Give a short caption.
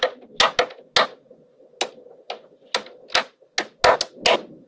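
Small magnetic balls clicking and snapping together as sheets of balls are pressed and adjusted by hand: sharp clicks, sometimes in quick runs, with a softer clatter of balls shifting against each other for stretches in between.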